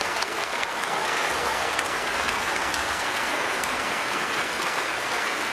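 A large concert-hall audience applauding, a steady dense clapping.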